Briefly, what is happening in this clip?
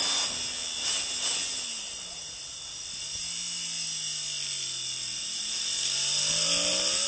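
Sport motorcycle engine at high revs, heard from the onboard camera over rushing wind noise.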